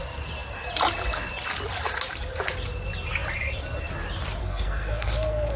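A hooked fish splashing and thrashing at the surface of a pond as it is pulled in on a bamboo fishing pole, with small birds chirping repeatedly. A sharp crack stands out nearly a second in.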